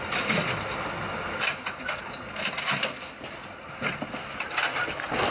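Wheeled ambulance stretcher being pushed across a metal gangway, its frame and wheels rattling with irregular sharp clicks and knocks.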